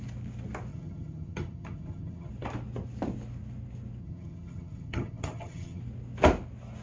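Ski-Doo snowmobile seat being handled: a few light clicks and knocks, then one loud thump about six seconds in as the seat is pressed down into place. A steady low hum runs underneath.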